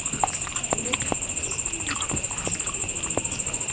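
Close-up eating sounds: fingers squishing and mixing rice with curry on a banana leaf, with wet mouth clicks of chewing, in many short irregular clicks. Under them runs a steady, high-pitched insect trill.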